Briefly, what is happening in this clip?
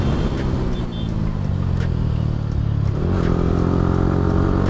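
Yamaha R15M's single-cylinder engine running hard under way, heard from the rider's seat.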